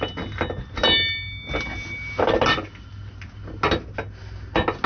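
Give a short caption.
Scattered metal clinks and knocks as a bolt is pushed up through the air-suspension top bracket and threaded by hand into the van's chassis.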